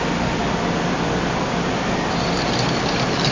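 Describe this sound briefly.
Steady hum of kitchen ventilation.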